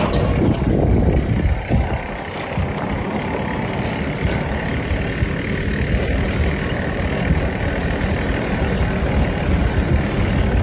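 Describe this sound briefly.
Low, uneven rumble of wind and movement on the microphone while travelling along a road.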